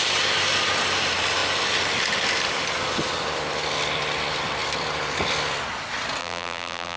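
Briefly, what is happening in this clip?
Loaded semi-truck's diesel engine pulling through soft mud, the sound fading as the truck drives away, with a few light knocks.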